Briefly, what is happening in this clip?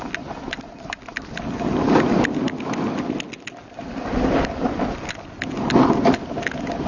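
Skis scraping and hissing over packed snow on a downhill run, rising in three louder swells as the skier turns, with faint crackles between.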